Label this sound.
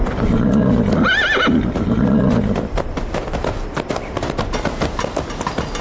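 horse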